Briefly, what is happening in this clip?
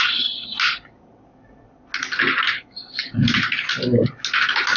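Typing on a computer keyboard: quick runs of keystrokes.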